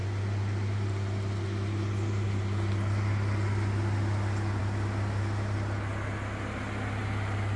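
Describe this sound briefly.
Toyota Land Cruiser 80-series engine idling with a steady, even hum.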